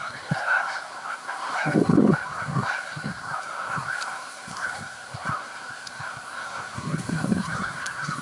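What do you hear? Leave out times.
A flock of geese honking, many overlapping calls. A few low thumps break in.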